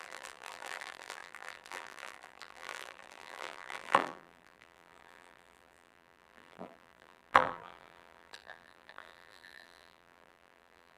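Plastic parts bags crinkling as new fork bushes are unwrapped. Then two sharp metal clinks about three seconds apart, followed by a few lighter taps.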